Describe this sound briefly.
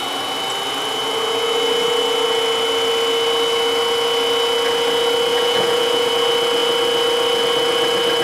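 Benchtop mini milling machine running.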